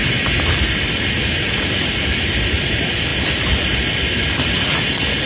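Steady high-pitched insect chorus in the field, with a few short, sharp snaps and rustles as spring onion stalks are gathered and picked by hand.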